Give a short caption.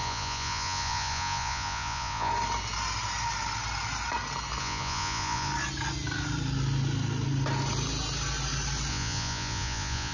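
Makita electric circular saw with a 180–190 mm blade, running unloaded. Six sharp clicks come through the running sound, and after several of them the motor's whine falls as it slows. The seller says the motor brushes throw slight sparks.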